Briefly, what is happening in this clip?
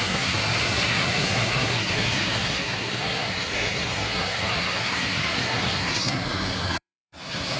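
Heavy storm surf breaking and washing over a rocky volcanic shore, a steady, loud rush of waves.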